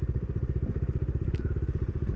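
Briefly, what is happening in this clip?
Bajaj Dominar 250's single-cylinder engine running at low revs as the motorcycle slows down.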